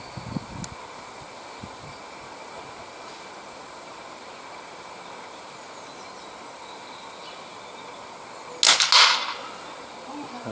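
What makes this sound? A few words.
air rifle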